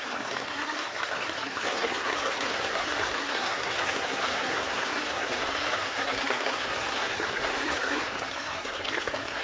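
Steady rushing noise with a faint low hum beneath it.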